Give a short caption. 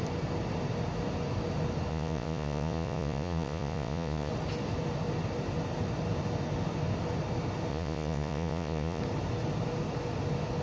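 Jet airliner cabin noise on the descent: a steady low roar of engines and rushing air, with a constant hum running through it.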